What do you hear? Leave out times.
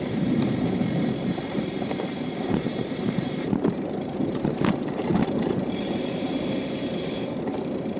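Bicycle riding on an asphalt path: wind buffeting the camera's microphone over the rolling of the tyres, with a few sharp knocks from the bike.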